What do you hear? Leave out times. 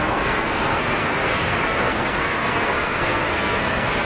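Steady rushing wind noise on the onboard camera of a fast electric RC plane (Multiplex FunJet Ultra 2) in flight, with a faint steady whine underneath.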